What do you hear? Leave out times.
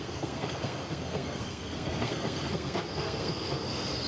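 Freight train of loaded Koki container flatcars rolling past close by.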